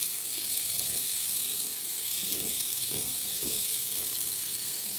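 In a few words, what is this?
water tap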